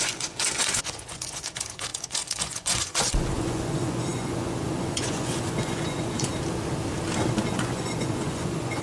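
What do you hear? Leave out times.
Kitchen food-preparation handling sounds.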